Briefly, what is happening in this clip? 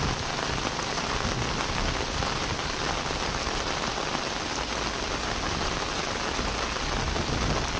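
Heavy rain falls steadily on a road and vegetation.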